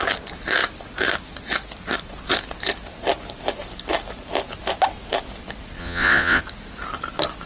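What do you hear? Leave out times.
Dry white clay being bitten and chewed: a continual, irregular run of sharp crunches and crumbling as the hard lumps break between the teeth.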